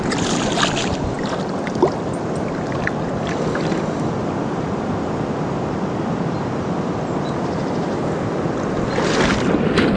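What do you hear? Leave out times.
Shallow water sloshing around wading boots at a muddy bank over a steady rush of water.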